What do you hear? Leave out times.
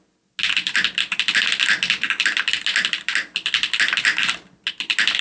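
Rapid typing on an Owlab Jelly Epoch custom mechanical keyboard fitted with "Black Popcorn" frankenswitches (Hyperglide black bottom housing, Kailh black stem, Alpaca top) on an FR4 plate, under GMK Maestro ABS keycaps.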